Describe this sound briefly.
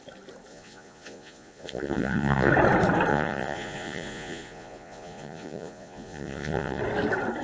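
Scuba diver breathing through a regulator underwater.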